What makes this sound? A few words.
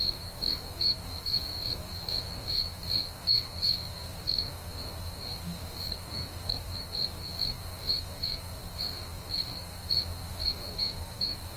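cricket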